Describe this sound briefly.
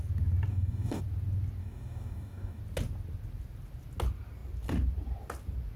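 Wet mud plaster slapped and pressed onto a mud-brick wall by hand.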